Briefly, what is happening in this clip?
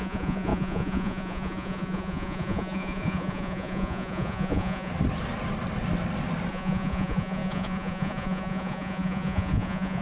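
Twin Johnson V6 outboard motors running steadily, a constant low drone.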